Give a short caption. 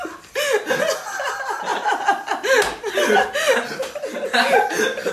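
A person laughing without a break, a quick run of short high-pitched laughs, each rising and falling in pitch.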